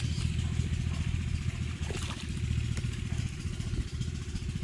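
A small engine running steadily with a fast, even low throb, over water splashing as a fish is grabbed by hand in shallow muddy water.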